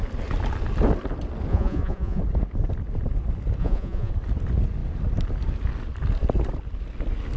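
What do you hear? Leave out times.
Wind buffeting the microphone on a fast mountain-bike descent, over a steady low rumble of tyres on a dirt trail, with frequent knocks and rattles from the bike over bumps.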